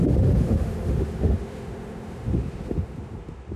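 Wind buffeting the microphone in irregular low gusts, weakening and fading out near the end.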